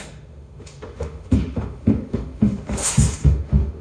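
A few light clicks as a metal baby gate is opened, then footsteps climbing a staircase: a run of heavy thumps about three a second.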